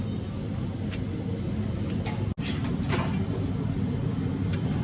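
Steady low rumble of a busy commercial kitchen around a dosa griddle, with a few short scrapes of a metal spatula on the griddle and steel tray as the large dosa is slid off.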